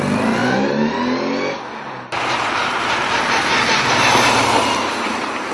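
Car engine pulling away and accelerating, its pitch climbing and dropping as it goes up through the gears. About two seconds in, the sound cuts abruptly to a steady rushing noise.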